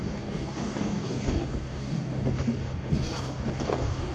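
Boat engine running steadily in a low hum, under wind buffeting the microphone and the rustle of a sweatshirt sleeve brushing the camera.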